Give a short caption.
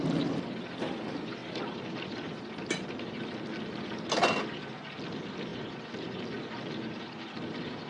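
Eggs frying in a large wok of hot oil: a steady sizzle, with scattered sharp clinks of a metal spatula.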